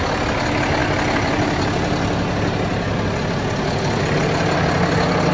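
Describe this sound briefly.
A 2011 Peterbilt 348 floater's Paccar PX-8 diesel engine idling steadily.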